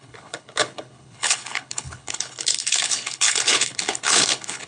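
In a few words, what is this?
card pack wrapper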